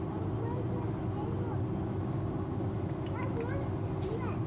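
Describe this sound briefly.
Indistinct background chatter of people, including children's voices, over a steady low hum.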